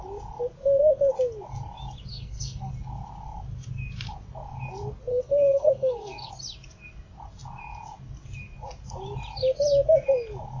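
Dove cooing, one arched, low call three times about every four and a half seconds, among other birds chirping.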